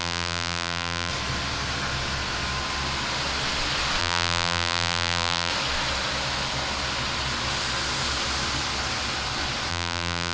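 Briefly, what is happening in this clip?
Liver, pork belly and cabbage sizzling in a wok over a high gas flame while a metal ladle stirs and tosses them, scraping and knocking against the wok.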